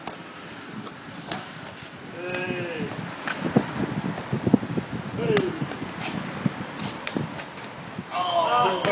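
A football being juggled and kicked, a run of short, irregular thuds of the ball on the foot, with men's voices calling out between the kicks, loudest near the end.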